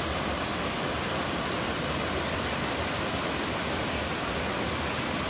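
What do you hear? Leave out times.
Waterfall in a mountain stream pouring steadily after rain, an even rush of water with no breaks.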